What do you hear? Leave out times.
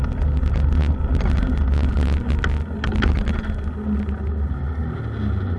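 Wind buffeting the microphone of a camera mounted on a moving bicycle, a loud low rumble, with rattling clicks from the mount over the road surface.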